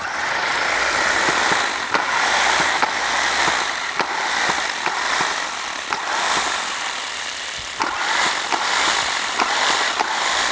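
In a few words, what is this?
lure machine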